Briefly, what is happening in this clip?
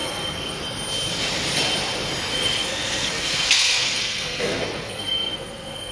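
Steady running noise of an automated gantry sorting system and factory machinery handling laser-cut sheet metal, with a faint high whine. Short hissing bursts come several times.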